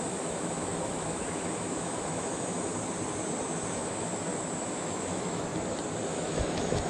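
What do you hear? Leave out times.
Steady rush of a rocky mountain river's current flowing around the wading angler.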